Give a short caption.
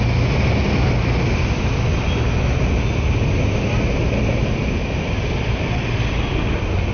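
EMD WDP-4 diesel locomotive's two-stroke V16 engine working hard as it accelerates past.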